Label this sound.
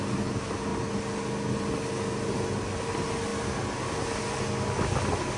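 boat engine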